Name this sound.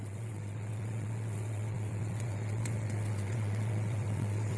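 boat engine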